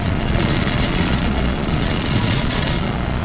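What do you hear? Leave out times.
Ferry at sea heard from the open deck: a steady low engine drone under the hiss of wind and rushing water.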